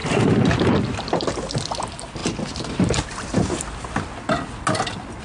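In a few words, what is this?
fish splashing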